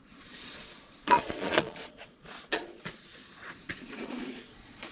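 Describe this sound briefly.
Plastic oil jugs and a plastic funnel being handled while engine oil is poured into a tractor's oil fill: scattered light clicks and knocks.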